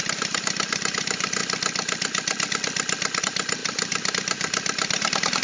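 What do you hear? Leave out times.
Saito FG-57T twin-cylinder four-stroke petrol boxer engine of a large RC model Corsair, driving a 22x10 propeller.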